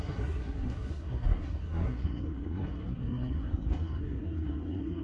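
Cabin noise of an MBTA Green Line light-rail car running on its track: a continuous low rumble with a steady hum, and one brief low thump about one and a half seconds in.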